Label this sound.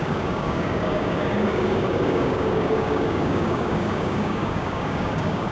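model train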